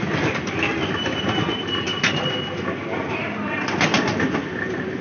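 Domestic pigeons cooing low, with a little wing flapping and a couple of sharp taps.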